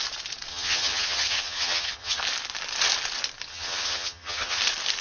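Plastic packaging of braiding hair extensions crinkling and rustling as it is handled, in an irregular run of crackles.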